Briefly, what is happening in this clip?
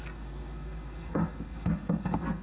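A kitchen knife sawing through a loaf of banana bread on a wooden cutting board, with faint scraping and clicking.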